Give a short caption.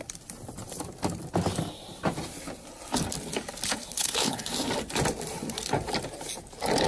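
Knocks, bumps and scraping as a plastic portable dehumidifier is handled, passed through a small basement window and set down. The knocks come irregularly.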